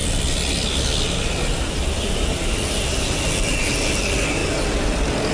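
Steady wind rushing over an action camera's microphone, mixed with the tyre and road noise of a road bike riding on pavement.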